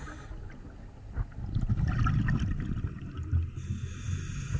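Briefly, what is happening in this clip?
A scuba diver's breathing through a regulator, heard underwater.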